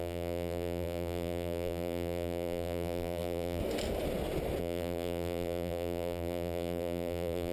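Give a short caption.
Slovenian Railways 33-class 2-10-0 steam locomotive running through a tunnel, heard from a camera fixed to its side: a steady, loud, dense running noise.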